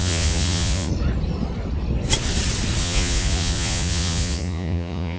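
Small metal spoon scraping and digging through sand, in two long scrapes of a second and a half to two seconds each.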